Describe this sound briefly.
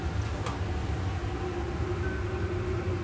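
Steady low ventilation hum filling the room, with faint voices in the background and a few light clicks.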